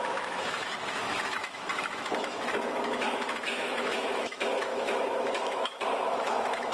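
Four-head spiral scourer making machine running, a loud, dense mechanical clatter as it knits stainless steel wire into scourers, dipping briefly twice in the second half.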